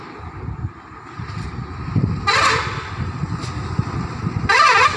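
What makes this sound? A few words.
truck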